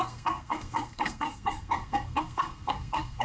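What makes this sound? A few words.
chicken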